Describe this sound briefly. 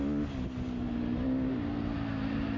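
Off-road dirt bike engine revving up and down over and over as the throttle is rolled on and off, heard from on board the bike.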